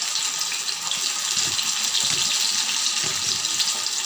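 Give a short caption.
Breaded chicken pieces deep-frying in hot oil: a steady sizzle.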